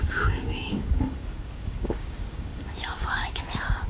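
Soft whispering, a person's breathy voice without clear pitch, in two short spells near the start and around three seconds in, over low rumble and light knocks from the phone being handled.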